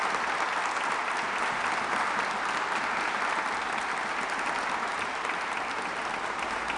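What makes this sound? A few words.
applause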